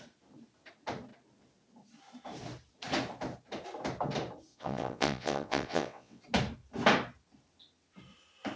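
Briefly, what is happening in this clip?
Irregular knocks and thuds of a length of PVC conduit and its service cable being handled and set down on bare wooden floorboards.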